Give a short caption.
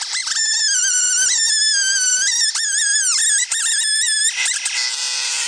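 Chainsaw cutting a burl off a cherry log: a high, wavering whine from the saw running at full throttle, its pitch wobbling as the chain bites into the knotty wood.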